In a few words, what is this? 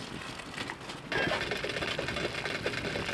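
boiling water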